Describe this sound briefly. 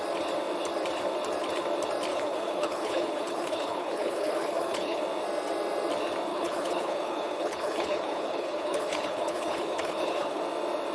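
Forging machine running with a steady, even mechanical drone, with faint irregular ticks on top, as a hot damascus steel billet is worked under its dies.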